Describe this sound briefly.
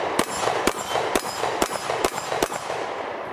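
Springfield Armory Hellcat 9mm micro-compact pistol firing a long series of shots, each with a long echoing tail.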